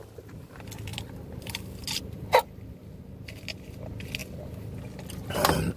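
Car engine idling with a steady low hum, under the crinkle and rustle of plastic and paper food bags being handled and scattered clicks and knocks. A louder sharp click comes about two and a half seconds in, and a longer rustle comes near the end.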